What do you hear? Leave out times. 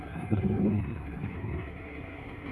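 Tractor diesel engines running in a muddy paddy field.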